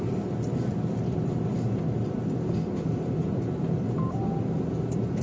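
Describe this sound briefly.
Steady rumble of an airliner cabin.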